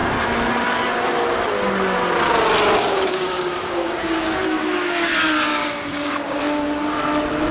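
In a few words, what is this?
race car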